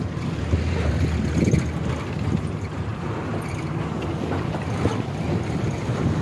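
Low, steady rumble of a bus driving over a dirt track, with wind buffeting the microphone at the open window.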